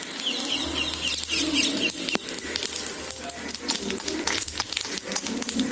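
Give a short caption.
Mustard seeds, cumin seeds and curry leaves sizzling in hot oil in an aluminium kadai for a tempering, with a steady hiss and a rapid stream of small crackles and pops as the mustard seeds splutter.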